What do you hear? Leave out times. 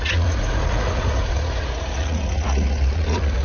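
Tractor air filter element being handled and pushed into its metal air cleaner housing.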